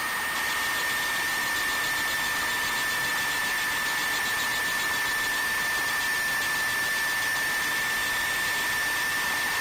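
Dumore toolpost grinder running with a steady high whine over a hiss as its small wheel grinds the face of a Briggs & Stratton valve turning in the lathe chuck, fed in ever so slowly with light dry cuts.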